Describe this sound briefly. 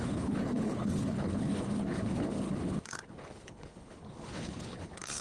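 Boat motor running steadily at slow trolling speed, with water and wind noise.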